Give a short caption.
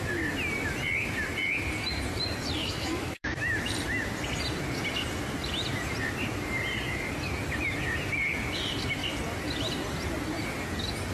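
Steady rush of the Athabasca River's whitewater through a narrow rock canyon.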